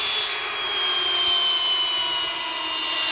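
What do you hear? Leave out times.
Flex cordless hammer drill on speed one driving a 10-inch lag screw into a wooden log, its motor running steadily under load with a high whine that slowly sinks in pitch as it bogs.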